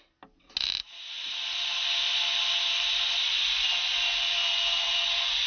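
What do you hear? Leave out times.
MIG welder laying a string of short tack welds on a steel patch panel, about a dozen brief crackling bursts in three groups.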